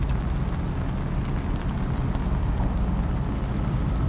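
Steady low rumble of a ship's machinery under an even hiss of wind and rain.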